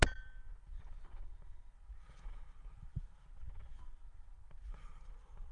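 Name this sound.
metal clang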